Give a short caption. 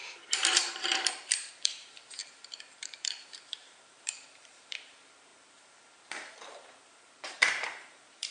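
Drawing tools being handled on a tabletop: irregular light clicks, taps and small clatters with a few short rustles.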